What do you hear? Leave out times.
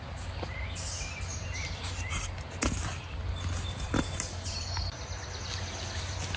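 Outdoor ambience.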